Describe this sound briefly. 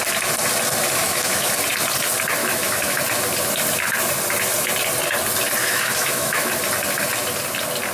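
Shrimp tempura deep-frying in hot oil in a frying pan: a steady sizzle with frequent crackles and pops.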